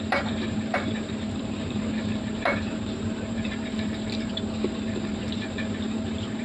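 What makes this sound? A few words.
fork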